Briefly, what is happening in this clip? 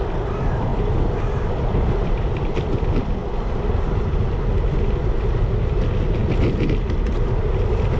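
Wind buffeting the microphone of a camera carried on a moving bicycle, over a steady rumble of tyres on the path, with occasional light clicks.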